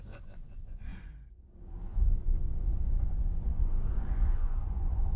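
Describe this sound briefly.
Inside a rear-wheel-drive Mercedes sedan on snow and ice with ESP off: steady low engine and road rumble, with the engine revving up and falling back a couple of times as the car is pushed into slides.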